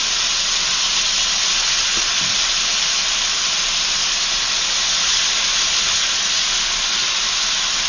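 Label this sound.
frying chicken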